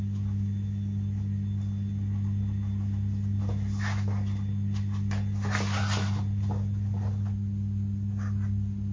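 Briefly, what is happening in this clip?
Soft rustles and light taps of a tissue-covered balsa model aircraft wing being handled and pressed, in a few short spells, over a steady low electrical hum.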